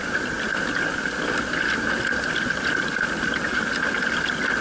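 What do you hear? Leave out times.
Home-built pedal boat under way: its pedal-driven chain and sprocket drive running with a steady whir, over water moving along the hulls, with scattered small ticks.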